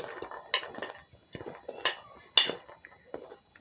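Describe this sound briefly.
Metal spoon clinking and scraping against a bowl while scooping food.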